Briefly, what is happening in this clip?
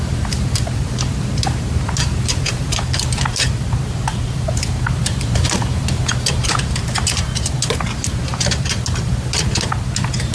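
Red-legged partridges.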